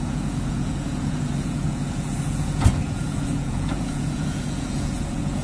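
JCB 3DX backhoe loader's diesel engine running steadily under load as the backhoe arm digs, with one sharp knock about halfway through.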